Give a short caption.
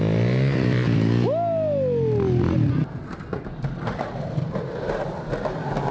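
Dirt bike engine revving as it rides past.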